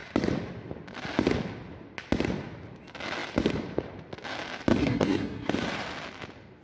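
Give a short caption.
New Year fireworks display going off in a steady barrage.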